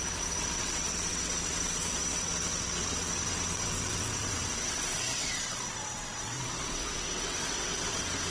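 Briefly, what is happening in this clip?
Off-road 4x4's engine running at low revs, a steady low drone.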